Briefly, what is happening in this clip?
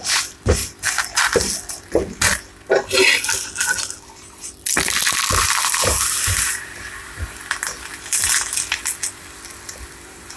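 A spatula scrapes and taps on a hot tawa griddle as a roti fries in a little oil.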